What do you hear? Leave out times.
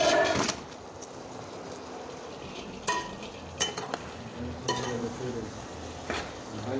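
A spatula stirring chicken pieces in masala in a pan, with repeated clicks and scrapes against the pan over a steady sizzle.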